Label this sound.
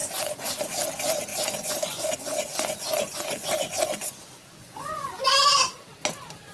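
bubbling syrup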